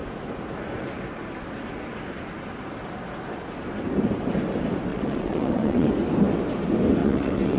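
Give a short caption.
Steady rain with thunder rolling in long, low rumbles.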